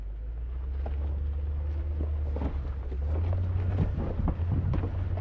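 Off-road vehicle's engine running low and steady, rising in pitch about three seconds in, with rocks crunching and cracking under the tyres on a rocky trail.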